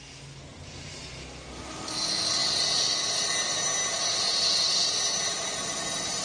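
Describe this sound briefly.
Hand hammer forging a red-hot steel rod on an anvil.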